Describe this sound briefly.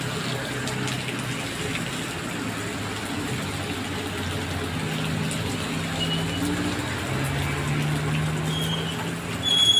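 Heavy rain hissing steadily on a wet road.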